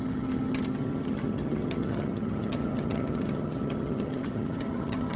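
Motorhome engine running steadily on the move, heard from inside the cab, with scattered light clicks throughout.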